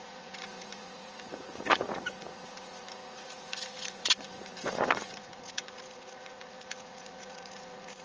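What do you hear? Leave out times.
Small clicks, taps and scrapes of hands seating a Continental Z129 rear main bearing cap and fitting its bolts on a freshly installed crankshaft, over a steady electrical hum.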